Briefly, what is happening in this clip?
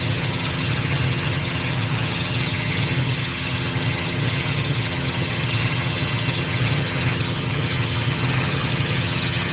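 Rolls-Royce Merlin V12 aero engine running on a test stand.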